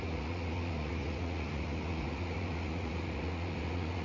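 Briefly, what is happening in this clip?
Single-engine Cessna's piston engine and propeller droning steadily, heard from inside the cabin.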